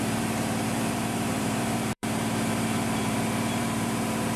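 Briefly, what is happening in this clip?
Mori Seiki NT1000/SZM CNC turning and milling center running under power, a steady machine hum with several held tones.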